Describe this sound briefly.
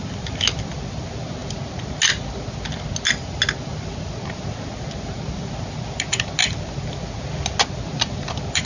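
Scattered light clicks and taps, irregular and well spaced, from the plastic and alloy parts of a die-cast toy front-loader garbage truck as its lift arms and bin are worked by hand.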